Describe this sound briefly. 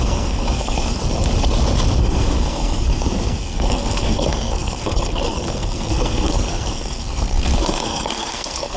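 YT mountain bike riding down a leaf-covered dirt singletrack: knobbly tyres rolling and crunching over dry leaves and bumps, with the chain and frame rattling and clicking all the way, over a constant low rumble.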